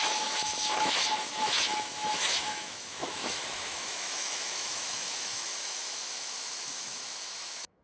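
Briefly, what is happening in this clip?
Compressed-air breathing-apparatus cylinders venting through broken-off valves.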